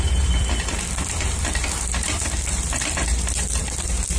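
Egg omelette sizzling and crackling in oil on a hot flat iron griddle, a steady fine hiss with scattered pops, over a low steady hum.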